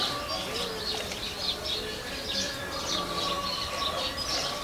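Cow being milked by hand: milk squirting into a pail in short hissing spurts, about two a second, with birds calling in the background.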